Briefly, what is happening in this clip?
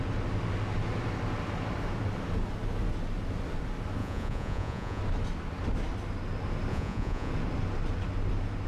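City bus driving on wet roads in the rain, heard from inside the cabin near the driver: a steady low engine drone mixed with tyre and road noise.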